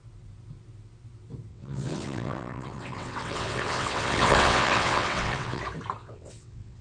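Water spraying into the drum of an LG Twin Wash Mini washing machine. It starts about one and a half seconds in, builds for about four seconds and cuts off sharply.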